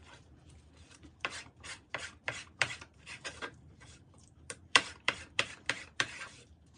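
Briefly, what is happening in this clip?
A knife cutting raw chicken breast into pieces on a plastic cutting board.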